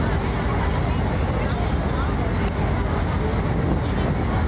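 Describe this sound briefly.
A boat's engine running steadily with a loud, low drone, heard from on board the moving boat, with people talking over it.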